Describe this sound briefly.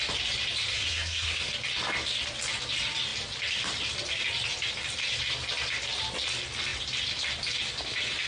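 A whole fish shallow-frying in hot oil in a wok.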